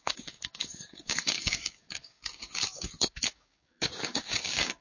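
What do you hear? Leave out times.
Clothing rustling and scratching right at a microphone, in irregular scrapes and clicks, as fabric at the chest is handled.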